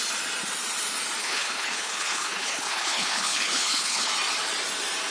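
Gas welding torch flame hissing steadily while it welds a vehicle's exhaust silencer.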